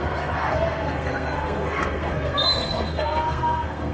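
Spectators and players talking and calling out over one another at a football match, with a steady high tone lasting about a second, starting about two and a half seconds in.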